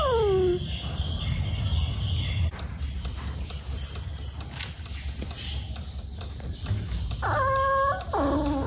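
A sick kitten meowing: one drawn-out meow at the start that rises and then falls in pitch, and a second, shorter meow about seven and a half seconds in that drops in pitch.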